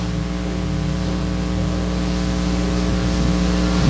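Steady electrical mains hum, a low drone with a stack of even overtones, over a faint hiss.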